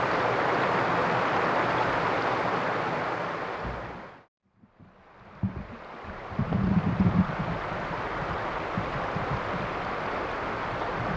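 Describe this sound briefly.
Steady rushing of a small mountain stream.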